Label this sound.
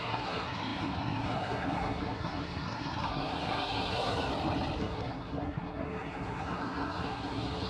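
ocean waves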